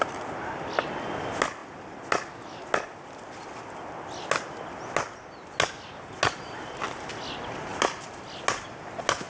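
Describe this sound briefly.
Knivsmed Strømeng leuku, a large Sami knife, chopping into an upright wooden pole.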